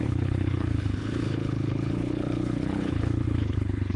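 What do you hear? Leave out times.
Motorcycle engine running steadily while under way, with clattering.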